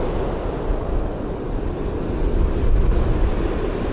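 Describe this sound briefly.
Sea surf breaking and washing over a pebble beach, the noise swelling and ebbing with each wave.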